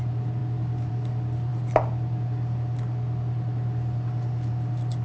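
Kitchen knife slicing through peeled pineapple on a plastic cutting board, with one sharp knock of the blade on the board about two seconds in and a few faint small ticks, over a steady low hum.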